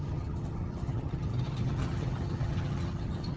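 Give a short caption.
Cabin noise of a moving diesel route bus: the engine and road rumble run continuously.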